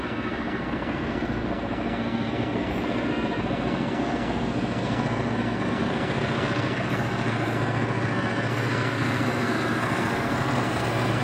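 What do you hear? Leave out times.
Vintage Clyde-built EMD diesel-electric locomotives, S class S317 leading, running under load with a heavy coal train, their two-stroke diesel engines growing steadily louder as the train approaches.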